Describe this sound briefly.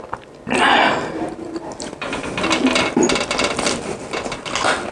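Close-miked eating: biting and chewing crispy fried chicken and biryani rice, with many irregular crunches and mouth sounds.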